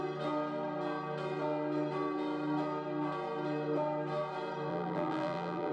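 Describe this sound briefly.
The four swinging church bells of 1888 by Rüetschi of Aarau, tuned to an E-flat major chord (E-flat, G, B-flat and the upper E-flat), ringing together in a full peal, with strikes overlapping continuously over a deep, lasting hum.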